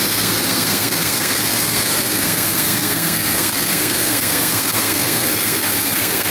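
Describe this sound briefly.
Märklin H0 model train running steadily.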